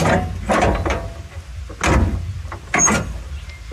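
Four sharp metallic clunks with short ringing tails, a few seconds apart, from the cab window frame or latch of an old John Deere excavator being worked by hand.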